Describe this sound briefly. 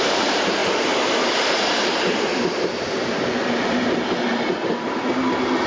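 Passenger coaches of a locomotive-hauled train rolling past at close range: a loud, steady rumble of steel wheels on rail with some clickety-clack over the rail joints. A low tone under it slowly falls in pitch as the train slows.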